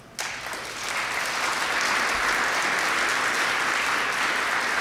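Audience applauding, starting suddenly about half a second in and building over the next second into steady clapping.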